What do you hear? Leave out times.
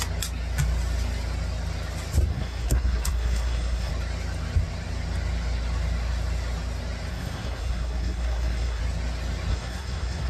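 A steady low rumble like a running engine or machine.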